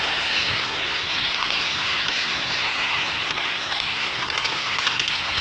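HO-scale model train rolling along its track, heard from a camera riding on the train: a steady, hissing rattle of wheels on rail, with a few sharp clicks about three and a half to four and a half seconds in as it runs over switches.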